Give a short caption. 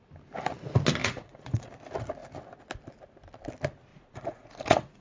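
Clear plastic shrink wrap being torn and peeled off a cardboard box, crinkling with uneven sharp crackles.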